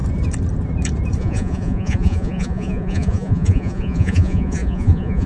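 Plastic salad containers and forks clicking and rustling as two people eat, over a steady low hum in the car, with faint short high chirps scattered through.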